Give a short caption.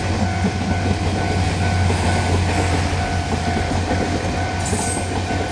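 Level-crossing warning bell dinging in a rapid, even pulse.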